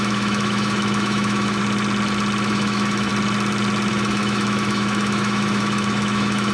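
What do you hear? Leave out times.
16mm film projector running: a steady, unchanging mechanical hum with a low tone and a higher whine held throughout.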